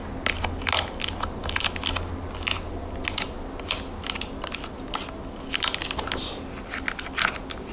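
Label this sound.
remote control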